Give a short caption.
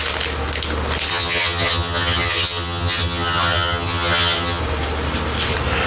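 Foil wrapper of a Magic: The Gathering booster pack crinkling and crackling as it is opened and the cards are pulled out.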